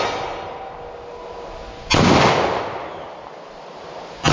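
.40 S&W pistol firing 165 gr jacketed hollow points: two shots about two and a half seconds apart, each with a decaying echo. A steel target rings faintly between the shots when hit.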